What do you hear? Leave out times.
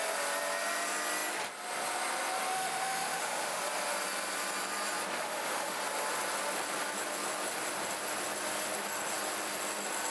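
Rally car engine heard from inside the cabin under hard acceleration: the revs climb again and again through the gears, with a brief drop at each gearchange.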